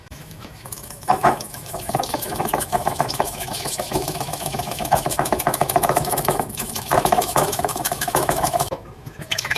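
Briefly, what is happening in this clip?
Wire whisk beating egg mixture in a glass bowl.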